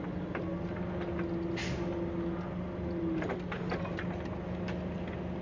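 Hyster H60XM forklift engine running steadily with a whine from the hydraulics as the forks and mast carriage are worked. There is a short hiss about one and a half seconds in and several light metal clicks. The whine stops about three and a half seconds in, and the engine gets louder and changes pitch right at the end.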